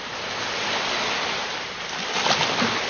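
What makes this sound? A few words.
ocean waves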